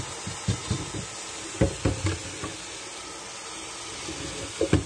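Kitchen tap running into the sink with a steady hiss, while a metal saucepan is moved over it and knocks against the sink and stove several times, loudest about two seconds in and near the end.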